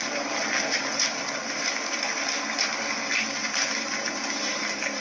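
A steady low mechanical hum under a hissy background, with scattered short clicks.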